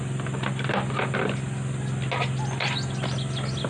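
Items being handled in a hard plastic tool case: a few sharp clicks and knocks, the loudest about a second in, over a steady low hum.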